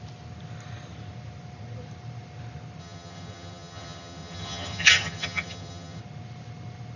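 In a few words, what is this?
handling noise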